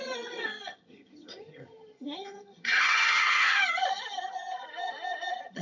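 A woman in labour crying out while pushing: a falling wail at the start, then a loud strained scream about three seconds in that lasts about a second and trails off into whimpering moans.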